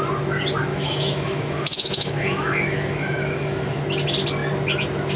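White-rumped shama (murai batu) singing: short high chirps and whistles, with one loud, harsh buzzing burst about two seconds in, the sharp 'besetan' note. Underneath is a steady low hum.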